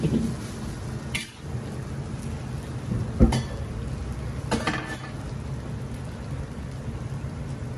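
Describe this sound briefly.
Noodles frying in oil in a wok over a gas burner: a steady burner rush under the sizzle.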